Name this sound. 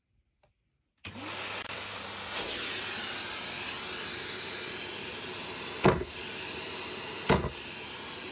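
vacuum cleaner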